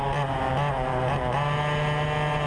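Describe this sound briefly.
Yamaha KT100 two-stroke kart engine at race pace, heard from on board, its pitch dropping and climbing again several times through the corners. Wind noise on the microphone runs underneath.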